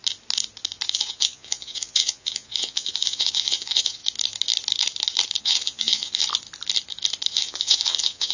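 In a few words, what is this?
fingernail tapping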